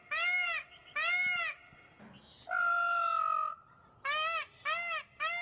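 Indian peafowl calling: a run of short, arching, nasal honks, about two a second, breaks for one long, level call about two and a half seconds in, then the quick honks start again.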